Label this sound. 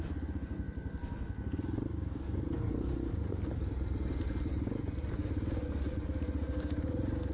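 motorcycle engine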